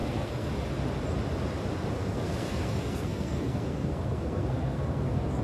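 Sea surf washing in steadily, mixed with wind rumbling on the phone's microphone.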